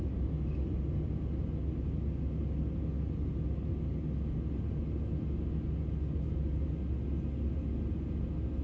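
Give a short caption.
Steady low rumble of an airliner's jet engines and rushing airflow, heard inside the cabin during the climb after take-off, with a few faint steady tones above it.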